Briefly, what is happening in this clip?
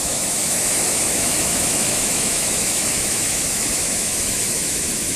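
Ocean surf breaking and washing up onto a sandy beach, a steady rushing noise.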